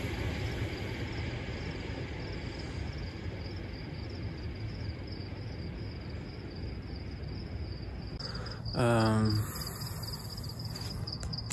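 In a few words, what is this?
cricket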